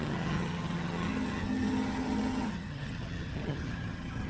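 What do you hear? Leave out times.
Arctic Cat Alterra 700 ATV's single-cylinder engine revving up and down over and over as the quad is ridden under throttle.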